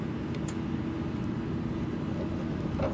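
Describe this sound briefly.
Steady hum of a running air-conditioning condensing unit. Over it come a few light metallic clicks of a wrench on brass service-valve caps.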